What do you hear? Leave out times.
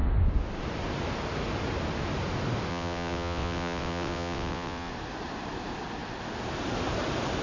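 Steady rush of the Niagara River's white-water rapids pouring toward the brink of the falls.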